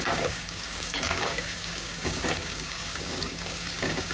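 Small onions, garlic, green chillies and curry leaves sizzling in hot oil in a clay pot, stirred with a perforated steel spoon that scrapes against the pot about four times.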